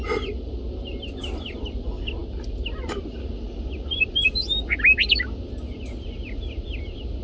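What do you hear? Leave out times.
Backyard chickens calling in the pen: many short high chirps.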